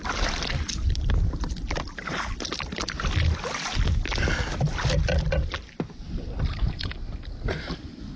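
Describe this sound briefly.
Wind buffeting the microphone over open water, with frequent small knocks and clicks from fishing gear and a fish being handled in an inflatable boat.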